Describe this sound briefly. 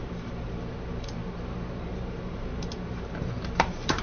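Light clicks and taps of a desoldering iron and fingers working the wiring inside a sheet-metal case.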